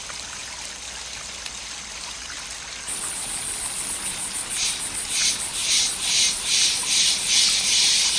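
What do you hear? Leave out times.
Insects chirring in loud, even, rapid pulses.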